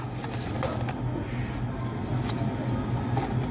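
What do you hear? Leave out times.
Plastic handling and a few sharp clicks as domed lids and sleeves go onto plastic iced-drink cups, over a steady low hum.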